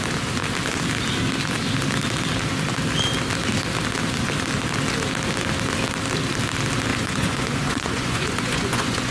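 Rain pattering: a steady hiss with irregular sharp drip ticks, several a second.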